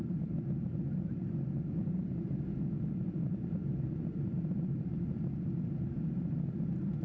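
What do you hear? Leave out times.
Steady cabin noise of a Boeing 777-200ER in flight: airflow and its Rolls-Royce Trent 895 engines as an even, low roar, with a faint steady high tone over it.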